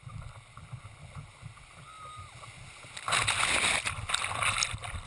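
Ocean surf sloshing around a camera held in the water, with a constant low churning rumble. About three and a half seconds in, a wave washes over the camera with a loud rushing splash lasting about a second and a half.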